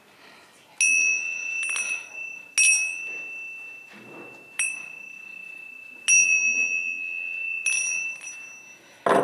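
A single-pitched chime struck about seven times at uneven intervals, each strike ringing on and fading. A short clatter of knocks comes at the very end.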